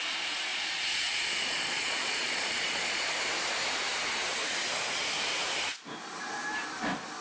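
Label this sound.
steam locomotive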